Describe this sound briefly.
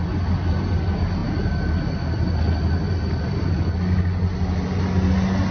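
Diesel engines of two BNSF freight locomotives running as they pull a string of boxcars past, a steady low rumble.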